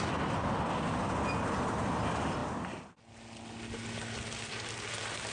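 Riding noise from a moving bicycle: wind rushing over the microphone and tyres on the path, a steady rushing noise that stops abruptly about two and a half seconds in. It gives way to a quieter stretch with a faint steady low hum.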